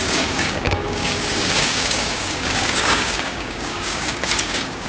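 Soft white protective wrap being pulled and slid off an iMac, rustling, with a few short handling knocks.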